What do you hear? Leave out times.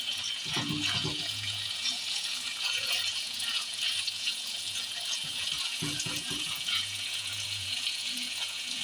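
Raw minced meat and onion sizzling on a hot pan while being pressed into a burger patty: a steady hiss with fine crackles, broken by a few soft low thumps.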